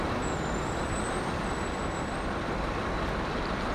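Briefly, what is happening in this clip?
Steady, loud rumbling of rail traffic.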